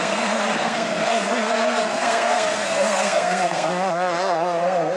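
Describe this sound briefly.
Rally cars passing one after another at speed, engines revving hard and dropping back through gear changes, their pitch climbing and falling.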